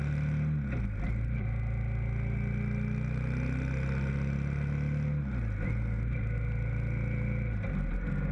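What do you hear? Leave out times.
Vehicle engines running on the move along a road.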